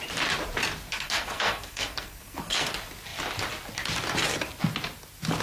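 Irregular soft footsteps, knocks and rustles of someone moving about a small room, with a duller low thump near the end.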